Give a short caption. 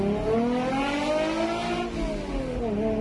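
Swapped-in Toyota 2GR-FE 3.5-litre V6 in an MR2 SW20, breathing through Frankenstein Motorworks headers, a Wilhelm Y-pipe and a Berk Technology exhaust, heard from inside the cabin as the car accelerates.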